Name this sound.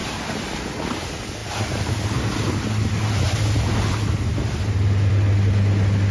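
outboard motor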